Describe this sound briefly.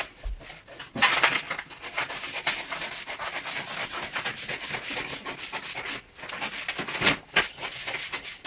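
Scissors cutting through sheets of pattern paper, with the paper rustling as it is handled. It comes in irregular stretches broken by short pauses.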